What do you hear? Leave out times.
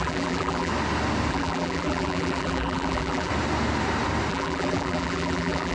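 Electric fan running with a steady whoosh and low hum.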